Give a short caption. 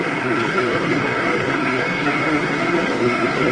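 Diesel heater running steadily: an even blower-and-burner noise with several steady tones in it, unchanging throughout.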